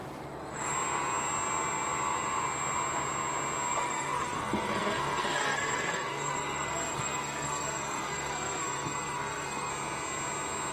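Battery-swap machinery of a NIO Power Swap Station working under the car: electric drives start about half a second in and run with a steady whine while the old battery is pulled off from below. There is a single knock near the middle and a brief higher tone just after it.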